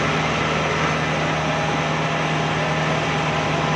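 Rice combine harvester's engine running at a steady drone while the machine travels, a constant low hum under an even hiss.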